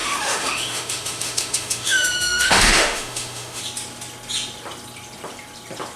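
A small dog whining in short high-pitched calls, then a wooden door shutting with a loud thump about two and a half seconds in. Light footsteps on a hardwood floor follow.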